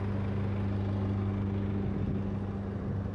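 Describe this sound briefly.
A road vehicle's engine runs and drives off, its pitch rising and falling.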